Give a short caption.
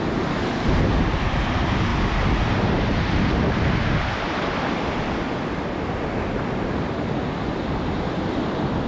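Ocean surf washing, with wind buffeting the microphone.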